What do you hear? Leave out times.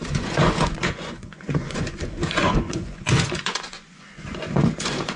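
Packaging in a cardboard box being handled and cut free: an irregular run of clicks, rustles and knocks.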